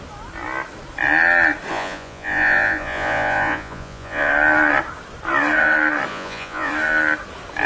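Tamaraw (Mindoro dwarf buffalo) calling: a run of short calls about once a second, each arching up and then down in pitch.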